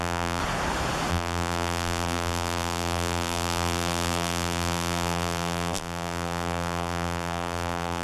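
Wind rushing steadily over the microphone, with a single sharp click a little past five and a half seconds in.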